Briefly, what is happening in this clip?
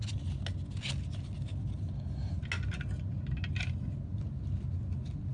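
Scattered clicks and taps of a plastic cassette tape case being handled.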